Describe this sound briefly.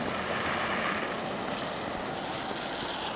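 Steady outdoor rush of street traffic and wind on the microphone.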